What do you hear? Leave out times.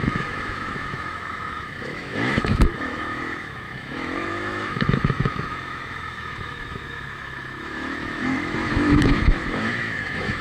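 Husqvarna FE250's single-cylinder four-stroke engine being ridden hard on a dirt track.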